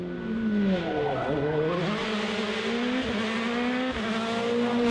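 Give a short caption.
Rally car engines at full throttle on a special stage. Revs climb steeply and drop sharply at each upshift, and a car slows and pulls away hard from a tight corner, with some tyre squeal.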